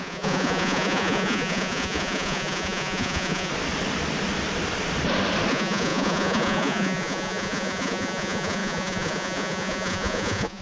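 Loud rushing water, a steady wash of noise with no tones, which changes abruptly about half a second in, around the middle and near the end as the footage cuts.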